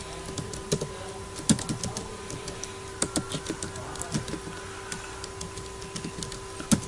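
Typing on a computer keyboard: irregular key clicks, with a few louder keystrokes, over a faint steady hum.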